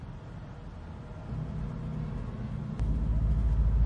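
Low vehicle rumble heard from inside a car. It jumps louder suddenly twice, about halfway through and again near the end.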